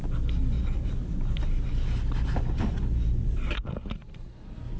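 Metal shopping cart rolling across a hard store floor, its wheels rumbling and the wire basket rattling. The rumble stops briefly after a clatter about three and a half seconds in, then starts again.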